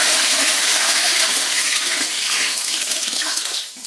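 Hot water poured from a pitcher into a stainless steel pot, splashing steadily, then tapering off near the end as the pour stops, followed by a single sharp click.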